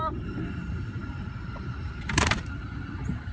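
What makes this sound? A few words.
chicken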